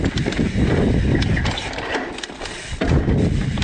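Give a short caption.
Mountain bike ridden fast downhill on a dirt trail.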